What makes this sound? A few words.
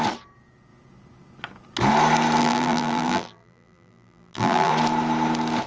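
vacuum pump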